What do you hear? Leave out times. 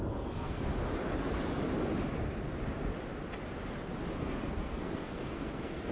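Ocean waves washing against rocks and strong wind buffeting the microphone.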